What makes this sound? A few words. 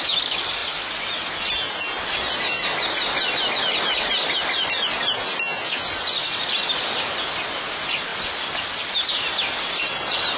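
wind chime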